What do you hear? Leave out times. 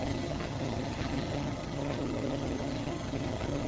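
Engine of a passenger vehicle running steadily, heard from inside as it drives along a rough dirt road, with a few light knocks from the ride.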